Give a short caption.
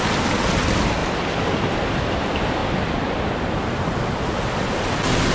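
Steady rush of falling water and ocean surf, with wind buffeting the microphone.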